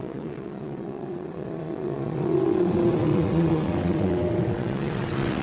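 Single-cylinder two-stroke engine of a classic Bultaco racing motorcycle running on its paddock stand. It grows louder about two and a half seconds in as it is revved up a little, then holds steady.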